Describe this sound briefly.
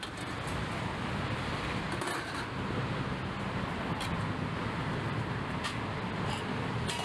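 Metal spatula clinking and scraping against a wok as Pad Thai is stir-fried, with sharp clinks scattered irregularly over a steady rushing background noise.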